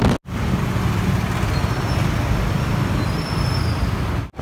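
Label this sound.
motorcycle ride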